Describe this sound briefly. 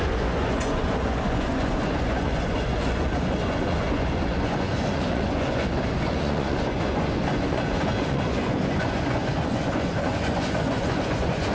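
Loaded mineral hopper wagons of a freight train rolling steadily past close by, loud, their wheels clattering over the rail joints.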